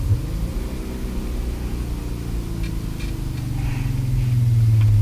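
Turbocharged VW Golf Mk4 R32's VR6 engine heard from inside the cabin, its revs falling steadily as the car slows for a tight corner, then settling into a deeper, louder steady drone near the end.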